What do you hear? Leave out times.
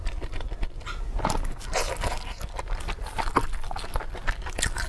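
Close-miked biting and chewing of soft dumplings: a steady run of short mouth clicks and smacks.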